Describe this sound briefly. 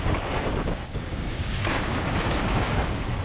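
Wind rushing over the microphone of a mountain biker riding fast downhill: a steady loud rumble, with a few brief knocks from bumps in the trail.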